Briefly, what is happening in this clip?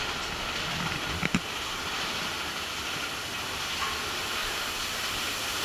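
Big Thunder Mountain Railroad's mine-train roller coaster rolling along its track, a steady rushing rattle with scattered clanks and knocks.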